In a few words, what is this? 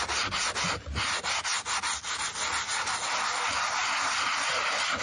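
sanding block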